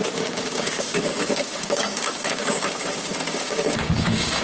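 Crosshead screwdriver working out the bolts on a Mk1 MX-5's door-card armrest: a string of small clicks and scrapes of metal tool on screw and plastic trim, the sharpest click about one and a half seconds in.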